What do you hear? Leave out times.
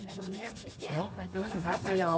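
Hand nail file rasping over a dip-powder nail in quick, even back-and-forth strokes.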